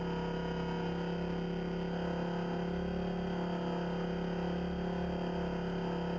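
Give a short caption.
Blade 400 electric RC helicopter's motor and rotors running at a steady, unchanging pitch, picked up from the camera slung right under its landing gear.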